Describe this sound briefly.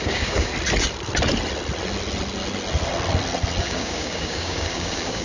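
Mountain bike ridden over a trail, heard through a handlebar-mounted phone: a steady rough rumble of tyres and rattling bike.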